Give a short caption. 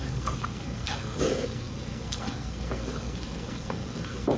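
Close-up eating sounds: scattered small clicks of chopsticks against a stainless bowl while noodles are slurped and chewed.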